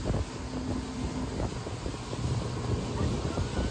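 Mercury outboard motor running at speed under the load of towing a tube, a steady low hum, with wind buffeting the microphone and the wake rushing behind the boat.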